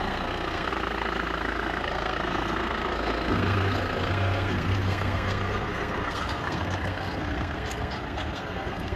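A Mahindra Bolero Maxitruck Plus pickup's engine running as the truck drives off along a paved lane.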